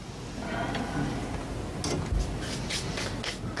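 Handling noise at a workbench: a lead jig head set down and hands brushed together, heard as a run of short sharp clicks and taps in the second half.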